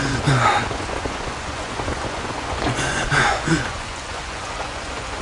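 Heavy rain falling steadily on hard wet ground. A boy gasps, once at the start and again about two and a half seconds in.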